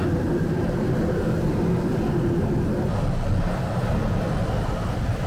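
Hand-held butane torch burning steadily as its flame sears sauced pork slices, a continuous rushing noise heavy in the low end.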